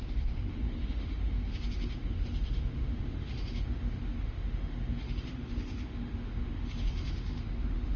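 Katydids calling: short rasping chirps repeating at irregular intervals of about a second, over a steady low background rumble.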